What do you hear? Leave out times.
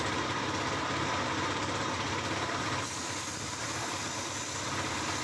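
Air plasma cutter cutting thin steel sheet.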